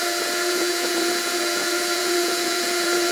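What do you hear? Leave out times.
Steady hum, one low tone with a few higher overtones over faint room hiss, unchanging throughout.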